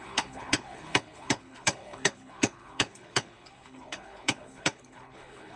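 Hand hammer driving a steel point chisel into marble while roughing out the block: sharp metallic strikes at two to three a second, with a short break about three and a half seconds in, stopping about a second before the end.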